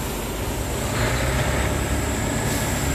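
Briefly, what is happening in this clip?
Scania R truck's diesel engine idling steadily, a low rumble.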